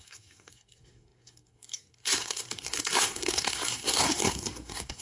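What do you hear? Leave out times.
Trading card pack wrapper being torn open and crinkled by hand.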